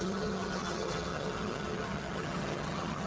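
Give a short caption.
Street traffic: a vehicle engine buzzes steadily.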